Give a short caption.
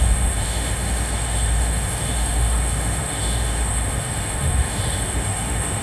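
Steady low rumble.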